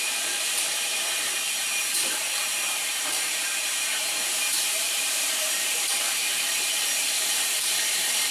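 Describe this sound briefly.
GWR Hall-class 4-6-0 steam locomotive letting off a steady hiss of steam, growing gradually louder.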